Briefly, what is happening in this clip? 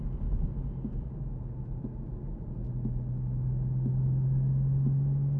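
Porsche sports car's engine heard from inside the cabin.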